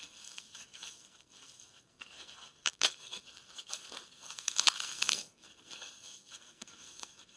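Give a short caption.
Dry, unsoaked floral foam crushed and broken apart in gloved hands.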